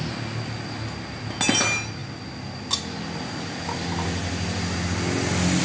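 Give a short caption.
Racing motorcycle engine running at a low idle while its carburettor is being adjusted.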